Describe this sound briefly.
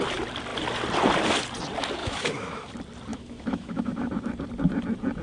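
Water splashing and sloshing in irregular bursts as an alligator flops about in shallow water.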